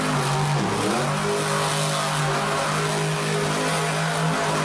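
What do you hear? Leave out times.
Monster Mutt Junkyard Dog monster truck's supercharged V8 held at high revs while the truck spins donuts in the dirt, running steadily with a couple of brief dips.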